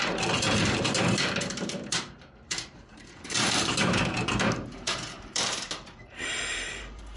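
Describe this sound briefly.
Coin pusher machine: metal coins clinking and clattering against the coin piles on its shelves, in several short bursts with quiet gaps between them.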